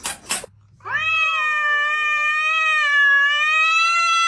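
A few short clicks, then a cat's single long, drawn-out yowl with a slightly wavering pitch, aimed at another cat in a face-off: an aggressive, warning call.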